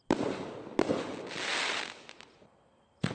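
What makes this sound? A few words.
fireworks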